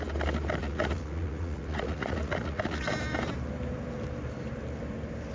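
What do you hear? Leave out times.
Coburger Fuchs and Schoonebeker ewes and lambs bleating now and then.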